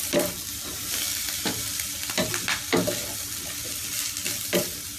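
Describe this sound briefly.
Green beans and carrots stir-frying in a stainless-steel frying pan, with a steady sizzle and a wooden spatula knocking and scraping against the pan.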